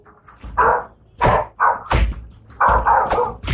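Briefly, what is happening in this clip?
Fistfight: about ten sharp smacking blows landing at an irregular pace, mixed with short harsh cries between the hits.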